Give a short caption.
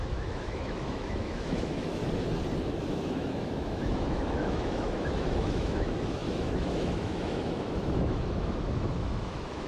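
Ocean surf washing onto the beach, with wind buffeting the microphone.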